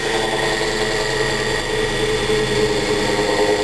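Antique Electric Specialty Co. (ESCO) synchronous motor coasting down after being switched off, its heavy rotor still spinning steadily. The old ball bearings run rough, a sign that they are worn and need replacing.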